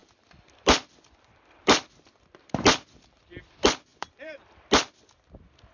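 AR-15-pattern rifle firing seven shots at a steady pace, about one a second, at steel targets. A faint ringing tone follows some of the shots, from the steel plates being hit.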